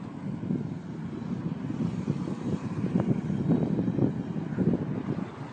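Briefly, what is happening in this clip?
A DAF XF truck pulling a curtainsider trailer drives past in road traffic, a steady rumble of engine and tyres.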